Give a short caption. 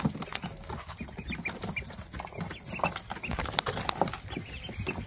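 A brood of ducklings peeping continually in many short high calls, with scattered light tapping and rustling in their bedding.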